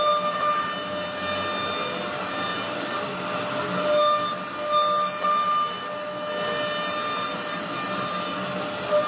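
CNC router spindle running with its bit carving a relief pattern into a wooden plank. A steady whine sits over the noise of the cut, swelling a little now and then as the bit moves through the wood.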